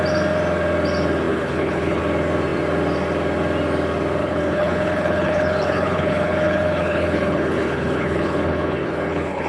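Boat motor running steadily with a constant engine drone, its pitch sagging near the end.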